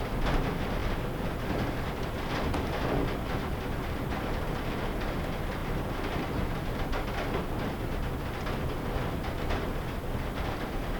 Soundscapes > Indoors
Ambient recording with rain. While recording I stand in the middle of the room and the microphone points on the closes window. Ambience of rain and room tone. Zoom F3 Rode NTG 5
roomtone, rain